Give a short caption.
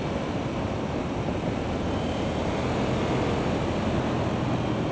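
Steady wind rush over an action camera's microphone on a motorcycle leaning through curves at about 35–40 mph, with a low engine note underneath.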